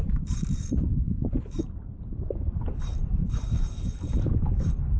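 Tsunami SaltX 4000 spinning reel being cranked under heavy load against a hooked tarpon, its gears whirring and clicking, with two louder stretches of winding about half a second in and about three and a half seconds in. A steady low rumble runs underneath.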